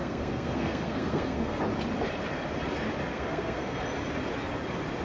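Train coaches rolling past at close range on the adjacent track: a steady rumble of wheels on rail with faint clicks.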